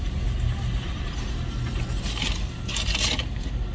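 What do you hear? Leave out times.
Steady low rumble inside a car's cabin.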